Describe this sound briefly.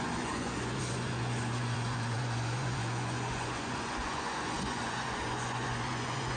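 Steady low electrical hum under an even airy hiss, the indoor room tone of a home's running appliances.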